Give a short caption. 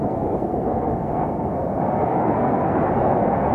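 Wind rushing over and buffeting the microphone of a paraglider pilot's harness-mounted camera in flight: a steady, deep rushing noise that swells and eases a little.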